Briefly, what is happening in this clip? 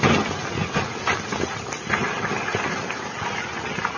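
A motorcycle and loose rocks tumbling down a steep rocky slope: a rumble of sliding debris broken by a series of knocks and thuds.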